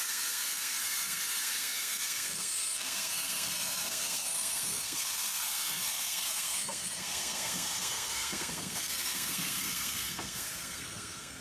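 Steam hissing from an SNCF class 140 C 2-8-0 steam locomotive as it stands venting steam low at its front end: a loud, steady rush that swells and eases several times, over a low rumble.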